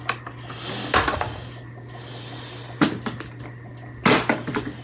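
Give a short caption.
Plastic makeup compacts and cases clicking and clacking as they are handled and set down: irregular sharp taps, a few of them much louder, over a steady low hum.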